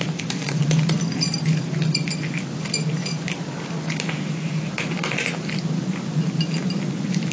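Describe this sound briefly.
Domestic cat eating dry kibble from a plate: faint, irregular crunches and clicks as it bites and chews.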